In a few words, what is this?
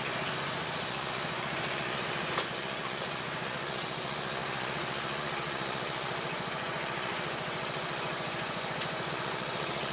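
lawn tractor engine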